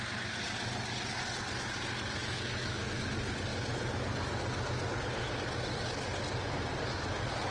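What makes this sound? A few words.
freight train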